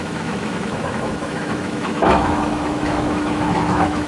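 Elevator car getting under way: a sharp clunk about halfway through, then a steady hum from the drive as the car moves.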